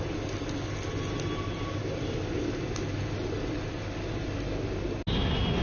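Gas stove burner flame running steadily under a small steel pot, with a few faint crackles from the heating contents. It cuts off suddenly near the end to a louder, steady traffic hum from a city street.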